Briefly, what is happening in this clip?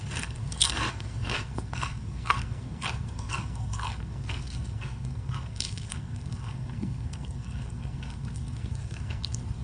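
Quest protein potato chips being bitten and chewed close to the microphone.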